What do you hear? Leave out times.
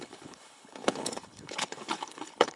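Choppy water slapping and lapping against the side of an inflatable boat in irregular knocks and splashes.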